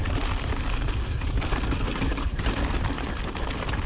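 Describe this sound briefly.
Mountain bike riding down a rocky dirt trail: tyres rolling over dirt, leaves and rock, with frequent sharp knocks and rattles from the bike over the bumps.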